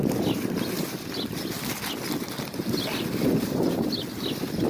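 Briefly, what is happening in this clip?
Gusty wind buffeting a phone's microphone: an uneven low rumble that swells and fades with the gusts.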